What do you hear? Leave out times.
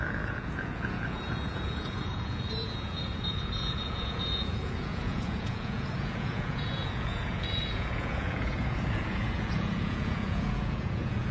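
Busy street traffic: motor vehicles and motorbikes running steadily.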